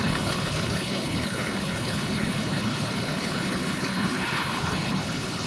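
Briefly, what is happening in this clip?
Tractor engines running with a Krone round baler and a tractor-mounted bale wrapper working at silage baling.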